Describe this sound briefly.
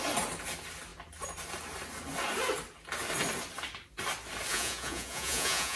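Zipper of a Nike backpack being pulled open in several strokes, with the nylon fabric rustling as it is handled.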